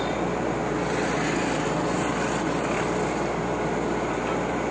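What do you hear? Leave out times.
Boom truck engine running steadily, an even mechanical noise that holds the same level throughout.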